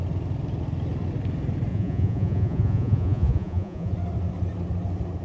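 An engine running steadily: a low, pulsing drone that grows a little louder around the middle.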